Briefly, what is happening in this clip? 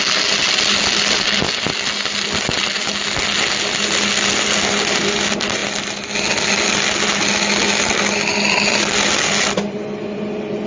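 Hobart Handler 120 flux-core MIG welder humming steadily.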